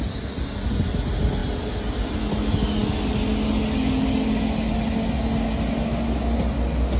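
Transport for Wales Class 197 diesel multiple unit moving past along the platform, its underfloor diesel engines giving a steady drone over the noise of the wheels on the rails. The engine tone comes up about a third of the way in.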